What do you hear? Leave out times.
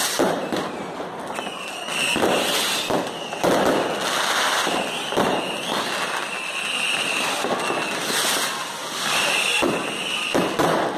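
Many fireworks going off overhead.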